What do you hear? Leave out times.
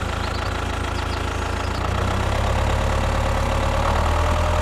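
An engine running steadily with a deep hum.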